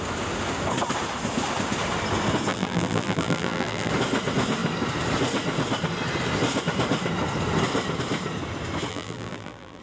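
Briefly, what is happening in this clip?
Amtrak passenger train, pushed by a GE Genesis locomotive, passing close at speed.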